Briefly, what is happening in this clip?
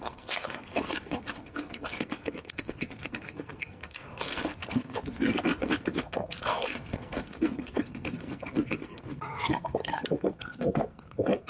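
Close-miked eating: a man biting and chewing a mouthful of food, a dense run of small crunches and mouth clicks and smacks.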